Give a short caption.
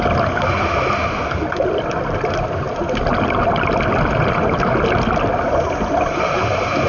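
Scuba diver's regulator breathing heard underwater.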